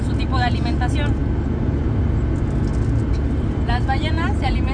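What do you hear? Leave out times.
Steady low road and engine rumble of a moving vehicle, heard from inside the cabin, with a woman's voice talking over it in stretches.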